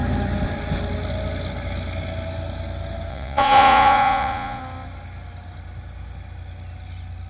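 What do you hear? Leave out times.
Historic ČSD diesel railcar train pulling away, its running sound fading steadily as it recedes.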